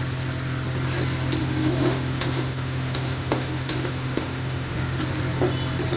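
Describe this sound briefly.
Chopped onions sizzling in hot oil in a kadai as a spatula stirs and fries them, with frequent short scrapes and taps of the spatula on the pan over a steady hiss. A steady low hum runs underneath.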